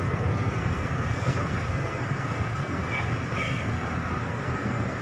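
Steady hubbub of a gathered crowd mixed with a car's engine running. Brief faint high tones about three seconds in and again near the end.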